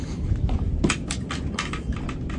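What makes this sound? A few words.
footsteps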